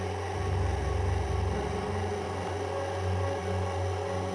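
A steady, low mechanical drone with a slow pulse from a powered Heng Long/Taigen RC tank control unit.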